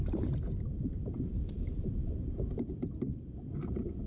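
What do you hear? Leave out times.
Wind and water noise on an open kayak at sea: a loud, uneven low rumble.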